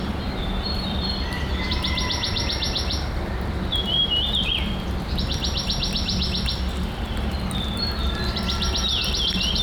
Shuishang Ln., Puli Township - Bird sounds
Bird sounds, Crowing sounds, Morning road in the mountains
19 April 2016, 05:16